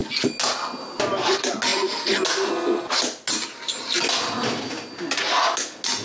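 Fingerboard being played on a metal rail on a hard tabletop: an irregular run of sharp clacks as the deck pops, hits the rail and lands, with short rolling and grinding sounds from the trucks and wheels between them.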